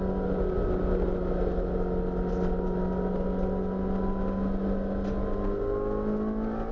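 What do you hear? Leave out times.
Honda F20C 2.0-litre inline-four engine, swapped into a Mk2 Ford Escort race car, heard from inside the cabin running hard at high revs.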